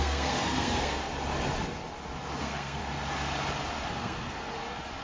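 LHB passenger coaches of an express train rushing past close by at speed, a loud steady clatter and rush of wheels on rail. About one and a half seconds in it gives way to a quieter, steady low rumble.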